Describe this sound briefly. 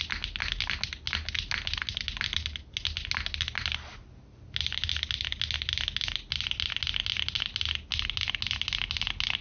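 Steady fast typing on a SingaKBD Unikorn mechanical keyboard with factory-lubed HMX Cheese linear switches on an aluminium plate under GMK keycaps: a dense run of higher-pitched clacking keystrokes.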